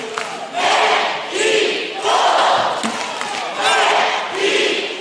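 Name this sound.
cheerleaders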